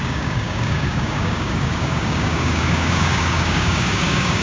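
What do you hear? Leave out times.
Street traffic with heavy trucks and buses running.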